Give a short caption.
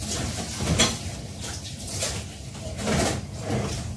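Intermittent light knocks and clatter of things being handled at a kitchen counter and sink, about half a dozen separate knocks.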